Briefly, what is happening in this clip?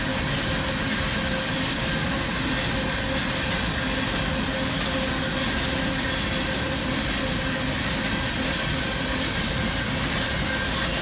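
An empty Union Pacific coal train's cars rolling steadily past over the rails, a loud continuous rumble and rattle of wheels on track. Steady high-pitched tones run through it.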